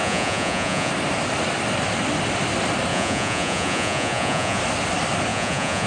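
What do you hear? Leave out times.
Mountain waterfall pouring down a granite chute into a rocky pool: a steady, unbroken rush of falling water.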